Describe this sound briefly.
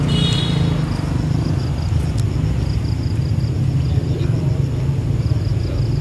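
Outdoor treetop ambience: a steady low rumble under insects calling in a faint, even pulse.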